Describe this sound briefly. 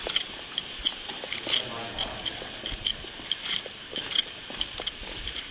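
Footsteps of several people walking along a wet, gritty tunnel floor: irregular scuffs and knocks.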